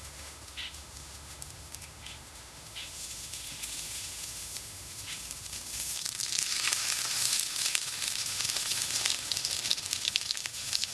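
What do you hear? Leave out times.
Fish frying in a pan over a small wood fire: a hissing sizzle with fine crackles, over a steady low rumble.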